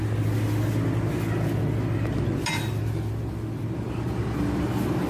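Steady low machine hum, with one sharp click about two and a half seconds in.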